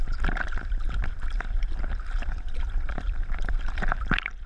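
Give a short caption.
Lake water sloshing and splashing around a swimming dog, heard from a camera strapped to its back, with irregular splashes over a steady low rumble.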